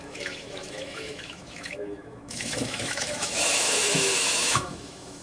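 Kitchen tap running into a sink: the water builds up and runs at full stream for about a second before being shut off abruptly. Light clicks and clinks come before it.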